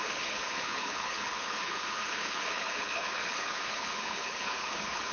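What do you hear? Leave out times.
Glatt Uniglatt laboratory fluid-bed dryer running: its blower gives a steady, loud rush of air with a thin steady whine.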